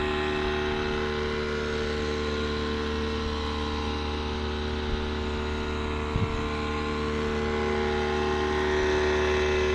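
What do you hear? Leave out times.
A motor-driven machine running with a steady hum and several fixed whining tones.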